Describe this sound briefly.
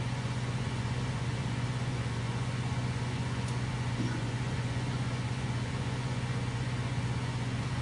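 Steady low machine hum, even and unchanging.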